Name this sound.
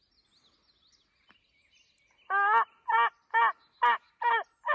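turkey call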